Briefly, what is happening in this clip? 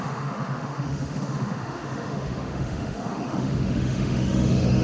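Diesel-electric locomotive's engine running steadily as it approaches, hauling a passenger train.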